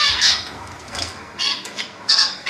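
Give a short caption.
Small caged finches calling, several birds together.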